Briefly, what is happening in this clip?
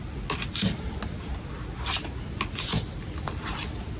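Tarot cards being handled and set down one after another.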